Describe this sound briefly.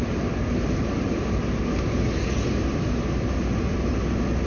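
Steady rumble of a moving vehicle's engine and tyres on the road, heard from inside the cabin while cruising along a highway, with a faint steady whine running through it.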